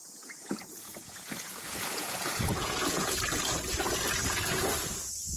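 Wind buffeting the microphone: a low rumble with scattered crackles that comes up about two and a half seconds in and holds.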